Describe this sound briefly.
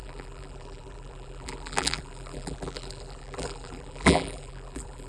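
Clear plastic bags of hose fittings rustling and crinkling as they are lifted and moved around in a cardboard box.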